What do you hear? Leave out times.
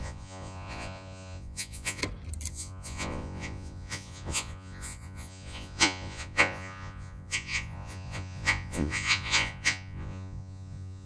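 Metal parts and hand tools clinking and clanking irregularly while working under a vehicle.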